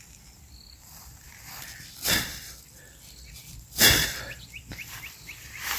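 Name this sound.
chirps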